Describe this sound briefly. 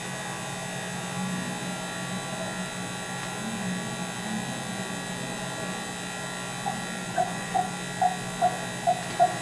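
Screech owl calling.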